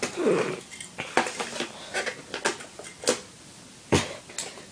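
Scattered light clicks and taps of a toy truck and its plastic packaging being handled, about seven in all, the loudest a little past four seconds in.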